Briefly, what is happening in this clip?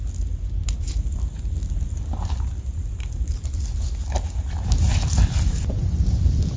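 Small kindling campfire of twigs and dry pine needles crackling and popping irregularly as small sticks are fed onto it.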